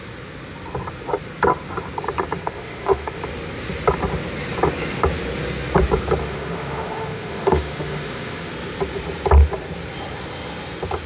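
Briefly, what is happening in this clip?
Motorbike traffic on a busy road just outside, a steady rumble of motorbikes riding past, with many sharp clicks and knocks on top.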